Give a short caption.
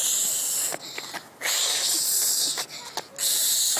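A girl hissing breathily through bared teeth.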